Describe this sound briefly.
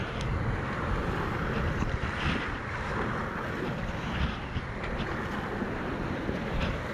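River rapids rushing loudly and steadily around a small kayak, with splashes from the paddle strokes and wind buffeting the microphone.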